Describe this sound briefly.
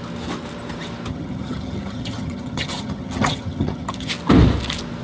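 Footsteps on wet pavement, a few short scuffs and steps.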